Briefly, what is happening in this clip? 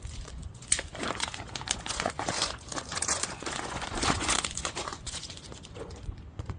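Thin clear plastic bags crinkling and tearing as they are cut and pulled open by hand.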